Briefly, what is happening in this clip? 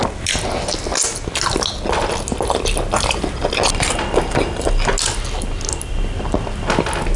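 Close-miked chewing and biting of biryani rice and chicken curry eaten by hand, with many irregular sharp mouth clicks and smacks.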